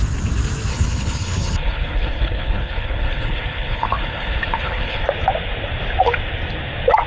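Small water splashes and drips as a red-breasted sunfish is lowered into the river by hand and released, over a steady background hiss. A handful of short splashes come from about three and a half seconds in, the sharpest near the end.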